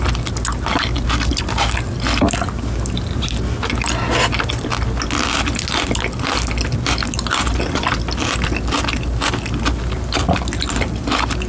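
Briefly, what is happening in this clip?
Close-miked chewing of curry rice, with wet mouth clicks and small crunches.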